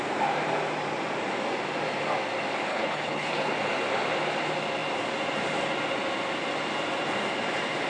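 Interior running noise of a JR Kyushu 305 series EMU with Toshiba permanent-magnet (PMSM) traction motors, heard inside the motor car in a subway tunnel. A steady rumble of wheels and car body, with faint steady motor tones over it.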